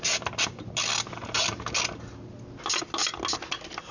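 Hand ratchet clicking in short bursts while tightening T40 Torx bolts, with a quicker run of clicks about three seconds in.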